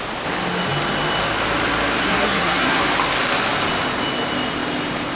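A vehicle engine running steadily, coming in about half a second in, with people's voices in the background.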